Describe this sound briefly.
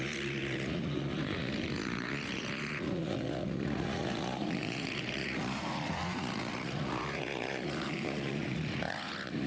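Racing quad bike engines revving, their pitch rising and falling again and again with throttle and gear changes as they work around a dirt track.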